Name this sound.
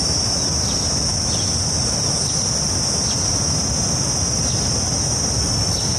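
insect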